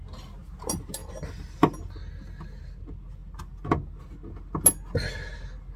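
Hands working a 25mm rubber grommet around a gas pipe and pressing it into a hole in the underside of a van: several separate sharp clicks and light knocks, with brief rustling as the grommet is handled.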